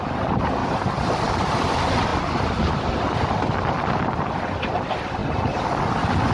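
Rough sea churning and splashing white water between the sailboat's hull and a workboat alongside, with wind buffeting the microphone.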